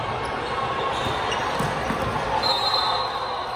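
Echoing gym noise of an indoor coed volleyball game, with a ball thudding now and then. A high steady tone starts about two and a half seconds in.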